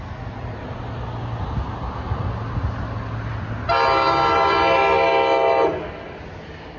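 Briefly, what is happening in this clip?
An Amtrak passenger train approaching led by a cab car, its rumble building.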